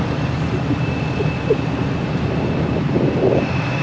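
Pickup trucks rolling slowly past in a line of traffic, their engines running steadily at low speed.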